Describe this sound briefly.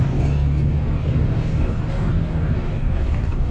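Volvo B9R coach with Caetano Levante body heard from inside the passenger cabin: its rear-mounted six-cylinder diesel running steadily under way over a low road rumble.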